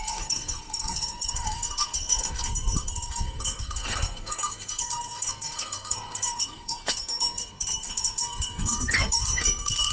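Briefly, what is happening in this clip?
Bells on a flock of sheep and goats ringing, with occasional bleating and a few low thumps.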